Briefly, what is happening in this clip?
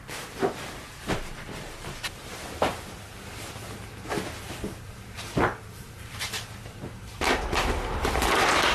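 A large shopping bag and a fabric blanket rustle and crinkle as the blanket is handled and packed into the bag. A few light clicks and knocks come first.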